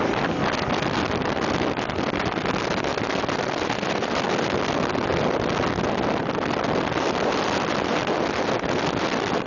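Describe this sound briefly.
Small motorboat running at speed: a steady engine drone under rushing water and spray from the hull, with wind buffeting the microphone.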